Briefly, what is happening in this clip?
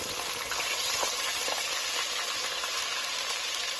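Ground onion paste sizzling loudly as it hits hot oil with whole spices and is stirred with a wooden spatula.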